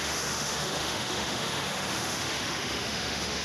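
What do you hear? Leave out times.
Heavy trucks passing close by at speed: a steady rumble of engines and tyre noise on the road.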